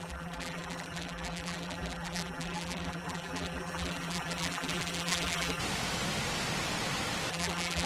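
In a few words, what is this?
wind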